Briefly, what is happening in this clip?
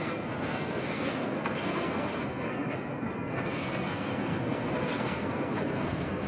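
R46 subway train running on a steel elevated structure, approaching and pulling into the station with a steady rumble.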